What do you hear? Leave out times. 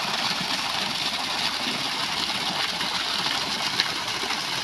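Water gushing from a hose pipe and splashing into a shallow muddy pool as it fills, a steady, even rush of falling water.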